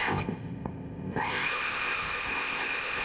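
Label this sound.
air ratchet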